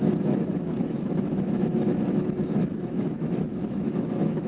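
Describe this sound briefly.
Jet airliner's engines heard from inside the passenger cabin during taxi.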